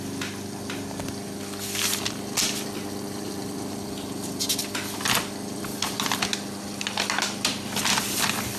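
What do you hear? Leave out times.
Electriq tabletop dishwasher's water inlet valve humming steadily as it fills the machine with water.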